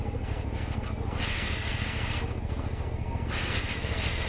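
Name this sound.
motorcycle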